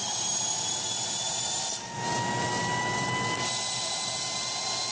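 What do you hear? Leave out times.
Bryant 100,000 rpm high-speed spindle running on a test bench, a high whine rising slowly and steadily in pitch as the spindle is brought up in speed during its final run-off test.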